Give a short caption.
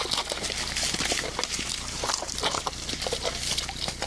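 Red deer moving about in a muddy wallow: mud squelching and sloshing under their hooves, with many scattered clicks, crunches and knocks.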